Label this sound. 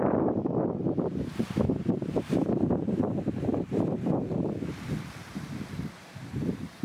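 wind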